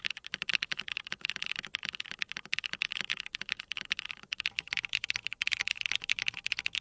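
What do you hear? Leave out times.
Fast, continuous typing on a QWERTYKEYS QK100 full-size mechanical keyboard fitted with factory-lubed BSUN Aniya linear switches, a POM plate, and case and plate foam.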